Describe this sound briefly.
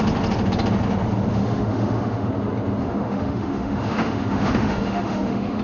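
Mercedes-Benz Citaro G C2 articulated bus idling at a standstill, a steady engine hum that does not rise or fall.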